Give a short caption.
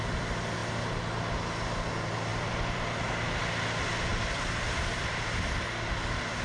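Heavy diesel harvesting machinery running steadily under load: a continuous engine hum with steady tones over a dense mechanical noise.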